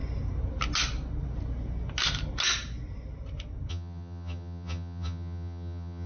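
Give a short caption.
Sharp metallic clicks of a Glock pistol being worked by hand after a new trigger shoe has been fitted.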